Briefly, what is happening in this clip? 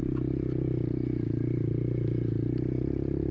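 Apollo 125cc pit bike's single-cylinder four-stroke engine running steadily as it crawls along the trail.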